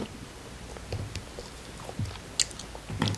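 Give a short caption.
Crunchy crackers bitten and chewed close to the microphone.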